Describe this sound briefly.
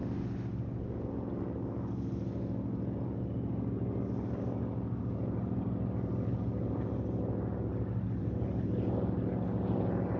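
High-performance powerboat engines running steadily at speed.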